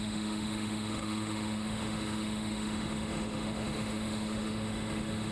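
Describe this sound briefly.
Radio-controlled model airplane's motor and propeller running steadily in flight, heard from a camera on the airframe right beside the propeller.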